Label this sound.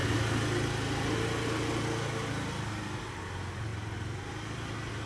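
motor scooter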